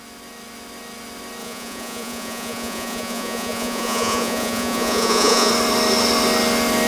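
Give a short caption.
A steady droning hum with many overtones fades in from silence and grows steadily louder.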